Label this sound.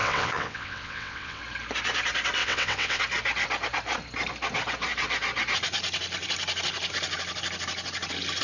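plastic wrap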